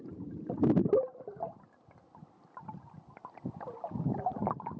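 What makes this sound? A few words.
underwater water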